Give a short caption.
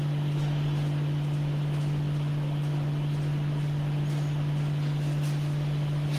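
A steady low hum that holds one pitch and never changes, with a few faint, light clicks over it.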